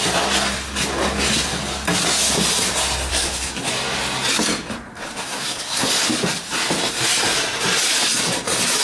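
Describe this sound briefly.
Cardboard packaging rustling and scraping as a halogen oven is unpacked, with light clinks and knocks from its metal rack and glass bowl being handled.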